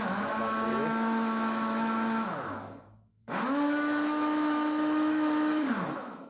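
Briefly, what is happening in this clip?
Britânia countertop blender motor running in two bursts on a jar packed with guava chunks.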